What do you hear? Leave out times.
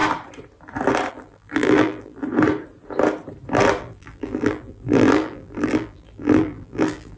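Close-up chewing of dry, medium-hard chalk.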